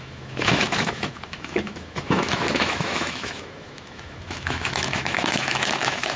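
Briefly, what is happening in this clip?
Newspaper wrapping crinkling and rustling as it is unwrapped by hand from a small potted plant.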